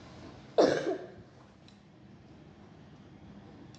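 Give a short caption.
Commercial front-loading washing machine running with a steady low hum as the drum tumbles the laundry.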